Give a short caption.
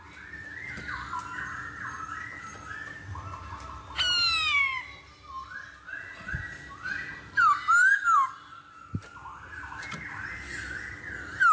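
Black-throated laughingthrush (poksay hongkong) singing: bouts of loud, varied whistled phrases with quick up-and-down glides, broken by short pauses, with thin high chattering notes above them.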